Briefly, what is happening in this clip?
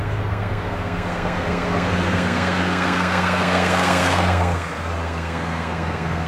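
A car passing on the road.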